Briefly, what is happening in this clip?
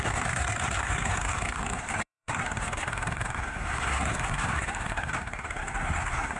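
Swaraj 744 FE three-cylinder diesel tractor engine running under load as it tows a stuck trolley through mud on a rope.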